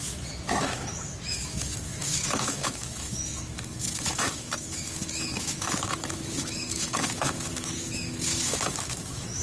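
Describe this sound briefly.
Dry, powdery charcoal-ash chunks being squeezed and crumbled by hand.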